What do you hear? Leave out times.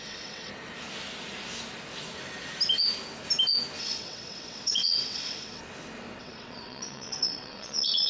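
European goldfinch singing. A few sharp separate call notes come first.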